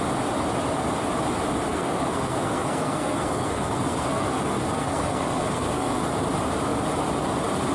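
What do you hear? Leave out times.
Ocean surf breaking on a beach: a steady noise of waves.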